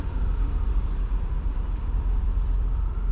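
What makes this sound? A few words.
siren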